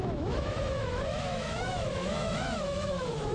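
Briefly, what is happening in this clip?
FPV quadcopter's brushless motors and propellers whining.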